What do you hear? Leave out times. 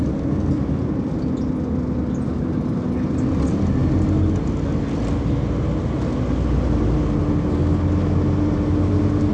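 Inside a moving Scania OmniCity single-deck bus: diesel engine and drivetrain running under way, a steady rumble with a hum that drifts slightly up and down in pitch as the speed changes, and now and then short rattles and clicks from the cabin.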